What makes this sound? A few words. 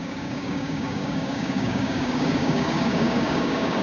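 diesel locomotive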